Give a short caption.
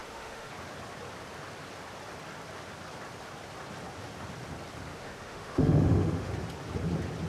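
Heavy rain pouring steadily.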